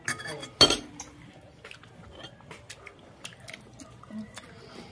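Spoon clinking against a ceramic plate: one sharp clink about half a second in, then light scattered clicks and taps.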